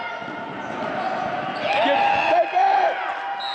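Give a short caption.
A basketball game in a gym: the ball bouncing on the court and players' footfalls.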